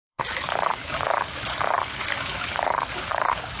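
Leopard frog held in the hand croaking: six short, rattling croaks, loosely in pairs, about half a second to a second apart.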